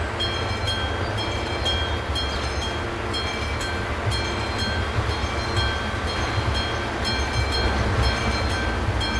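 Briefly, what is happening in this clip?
Level-crossing warning bell.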